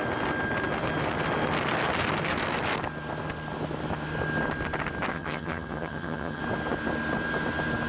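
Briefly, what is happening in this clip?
Rebuilt 115 turbojet engine of a Boston Whaler skiff running steadily under way, with a steady high whine over the engine note; running well on its first test run.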